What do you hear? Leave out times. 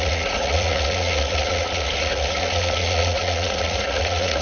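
Wind buffeting an action camera's microphone on a moving mountain bike, a fluctuating low rumble over the steady noise of tyres rolling on a gravel path, with a few faint clicks.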